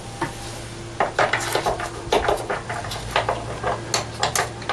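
Metal gearbox parts clinking and clicking as gears and a selector fork are fitted onto the layshaft inside a Triumph Bonneville five-speed gearbox casing. A run of sharp metal clicks starts about half a second in and lasts until near the end.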